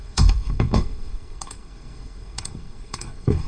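Scattered clicks from a computer keyboard and mouse. There are two firmer clicks about half a second and half a second in, then lighter clicks, some in quick pairs, spread through the rest.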